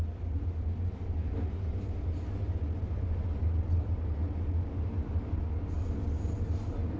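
Steady low rumble of an MTR Tsuen Wan Line M-Train running, heard from inside the passenger car.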